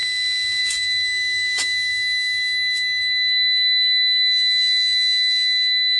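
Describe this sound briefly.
Solar inverter's fault alarm buzzer sounding one continuous high-pitched tone.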